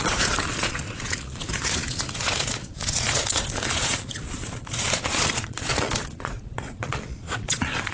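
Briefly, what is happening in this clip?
Close-miked chewing and crunching of breaded, cheese-filled jalapeño bites (Sonic Ched 'R Peppers), with wet mouth clicks throughout.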